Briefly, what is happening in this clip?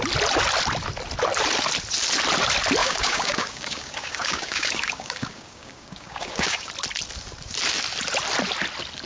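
Rubber boots wading through shallow muddy water, making irregular splashing and sloshing steps.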